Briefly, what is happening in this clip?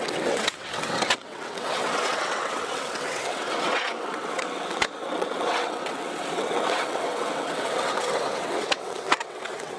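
Skateboard wheels rolling over smooth concrete, a steady rolling noise broken now and then by sharp clacks of the board.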